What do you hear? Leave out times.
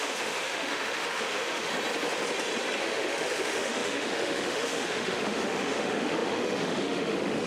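CSX freight train cars rolling past close by, their steel wheels making a loud, steady noise on the rails.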